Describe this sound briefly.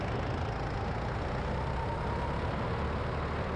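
Go-kart's small petrol engine running while the kart laps the track, a steady drone whose pitch rises and falls gently as the throttle changes through the corners.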